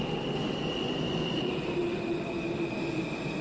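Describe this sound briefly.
R160 subway train pulling into the station and braking to a stop: a rumble of wheels on rail that swells as it arrives and eases as it slows. Over the rumble, high steady whines step from one pitch to another.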